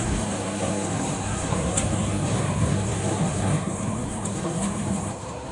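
Breville microwave oven running, a steady electrical hum with a fan-like hiss, while old Christmas light strings arc inside it. The hum cuts off about five seconds in as the oven stops.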